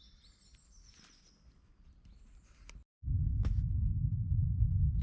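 Small birds chirping faintly in quiet woodland. After a sudden break about two and a half seconds in, a loud, steady low rumble on the microphone takes over, with a few sharp clicks.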